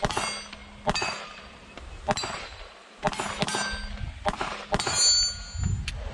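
A Glock 19 Gen 5 9mm pistol fired in a string of about eight shots, spaced half a second to a second apart, some in quick pairs. Several shots are followed by a short metallic ring.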